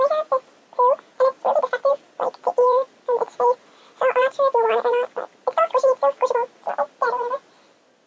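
A young person talking in a very high-pitched voice, in short phrases with brief pauses.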